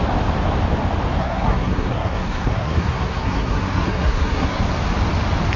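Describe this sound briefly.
Steady city street traffic noise: a continuous low rumble with no distinct events standing out.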